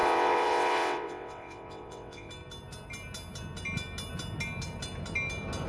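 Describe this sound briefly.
Kansas City Southern SD70MAC diesel locomotive horn sounded for a grade crossing.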